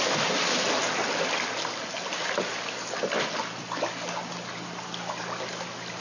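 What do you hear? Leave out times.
A person plunging into a swimming pool.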